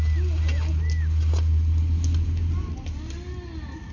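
A steady low rumble that eases after about three seconds, with faint distant voices and a few light clicks over it.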